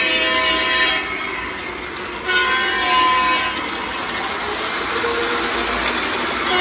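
O gauge model diesel locomotive's onboard sound system sounding its horn in three blasts: one ending about half a second in, one about two and a half seconds in, and one starting near the end. Underneath runs the steady rumble and clatter of the train rolling on three-rail track.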